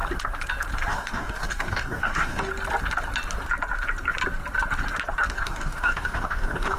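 Underwater sound picked up through a diving camera's housing: a steady low rumble with constant crackling clicks and a steady high whine.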